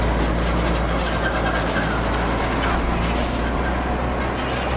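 A heavy vehicle's engine running close by, a steady low rumble, with a few short hisses.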